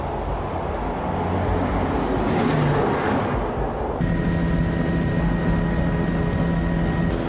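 Loud, even rumbling roar with a brief swell about two and a half seconds in. About four seconds in it changes abruptly to a steady engine drone holding several fixed pitches, of the kind heard on board an aircraft.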